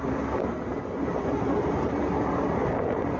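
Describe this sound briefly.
Steady mechanical running of a water jetter's engine and high-pressure pump as its hose jets water through a culvert to clear it, with wind rumble on the microphone.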